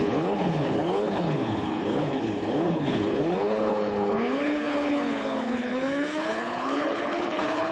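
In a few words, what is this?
motorcycle engine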